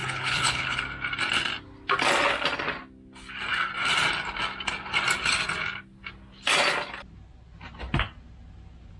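Loose plastic keycaps clattering against each other and the desk as they are scooped up by hand, in several rattling bursts, with a single sharp click near the end.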